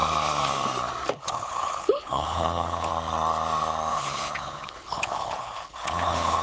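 Drawn-out, low nasal hums from a boy eating chicken, several long ones in a row with short breaks, over a steady hiss.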